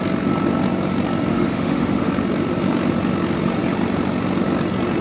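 In-flight cabin noise of a CH-53E Super Stallion heard from the open rear ramp: a steady low rumble from the helicopter's turboshaft engines and rotor system, with a thin steady whine above it.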